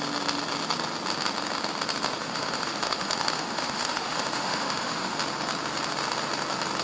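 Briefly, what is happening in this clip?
Tin-can pop-pop boat, its flat diaphragm boiler heated by a tealight, putt-putting as a fast, even stream of clicks while steam pulses flex the diaphragm and drive water through its copper tubes.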